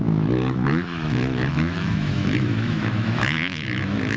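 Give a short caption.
Suzuki four-stroke motocross bike's engine ridden hard, revving up and dropping back over and over, its pitch climbing with each throttle roll-on and falling at each shift or chop of the throttle.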